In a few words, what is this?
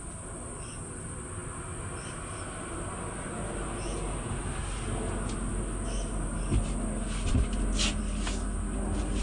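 power drill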